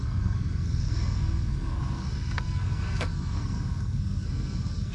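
Wind buffeting the microphone in a low, fluttering rumble, with the faint, wavering whine of a distant electric RC trainer plane's motor and propeller overhead. Two brief clicks near the middle.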